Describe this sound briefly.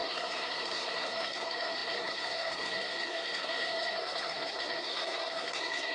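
Wheeler-Rex 6590 gear-driven pipe threading machine running at slow speed while its die head threads pipe, a steady mechanical hum with a constant whine from the gear drive.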